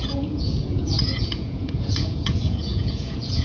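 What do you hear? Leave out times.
Metal spoon clinking and scraping against a bowl while eating.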